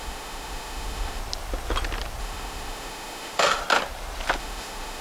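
Rolled-up light-gauge aluminum camp tabletop and folded legs being handled and laid together, the metal giving a few light clicks and then two sharp clacks close together about three and a half seconds in, with another about a second later.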